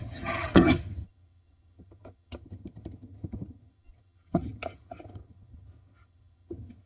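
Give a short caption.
Handling noise inside a particleboard cabinet.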